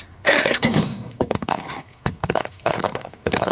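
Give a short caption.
A handful of small plastic blade fuses clattering and scraping on a painted metal floor plate as they are tipped out and pushed around by hand, in several rattling stretches with sharp clicks.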